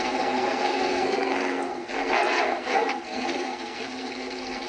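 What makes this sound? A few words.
engine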